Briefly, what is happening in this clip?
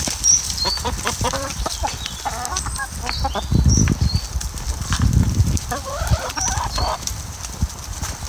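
A mixed flock of backyard hens clucking, with many short, broken calls overlapping from several birds.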